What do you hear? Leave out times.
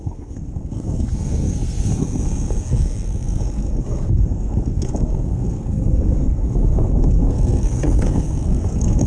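Wind buffeting the microphone and choppy water slapping against a fishing kayak's hull.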